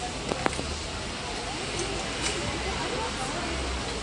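Busy pedestrian street ambience: indistinct voices of passers-by over a steady low rumble, with a few short clicks about half a second in.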